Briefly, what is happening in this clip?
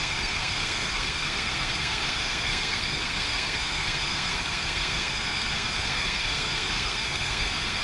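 Steady rushing of a small rocky mountain stream cascading over rocks.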